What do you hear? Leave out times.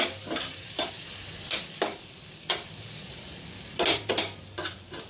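Minced beef sizzling steadily in a stainless steel pan.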